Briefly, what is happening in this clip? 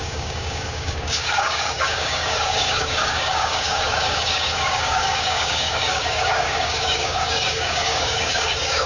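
Jasic Cut 45 air plasma cutter on a CNC table cutting steel plate.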